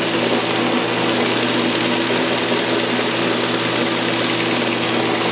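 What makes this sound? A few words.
belt sander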